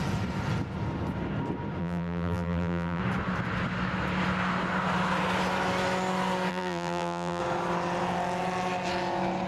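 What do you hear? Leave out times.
Classic racing cars' engines at speed on a circuit.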